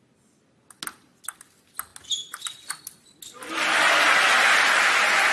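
A short table-tennis rally: a quick run of sharp clicks as the plastic ball hits the rackets and table, with a few shoe squeaks on the court floor. About three and a half seconds in, the crowd breaks into loud cheering and applause for the won point, which cuts off abruptly.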